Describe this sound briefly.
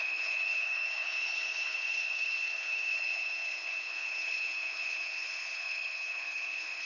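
1953 Porter-Cable worm-drive trim saw switched on, spinning up quickly to a steady high whine.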